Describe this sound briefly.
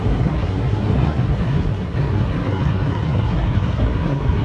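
Steady rumble of a pickup truck carrying a truck camper, heard from inside the cab while driving at road speed in high winds: tyre, engine and wind noise, heaviest in the low end.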